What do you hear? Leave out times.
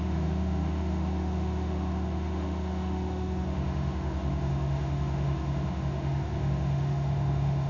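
Large gongs droning.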